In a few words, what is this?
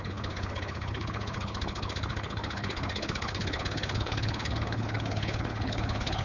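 tractor engine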